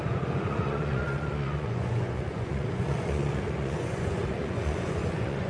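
Diesel-hauled passenger train pulling away: a steady low rumble of the locomotive and the coaches' wheels on the rails, with a faint thin whine near the start.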